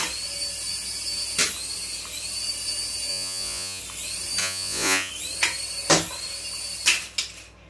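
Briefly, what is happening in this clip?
Small toy RC helicopter's electric rotor motors whining as it hovers.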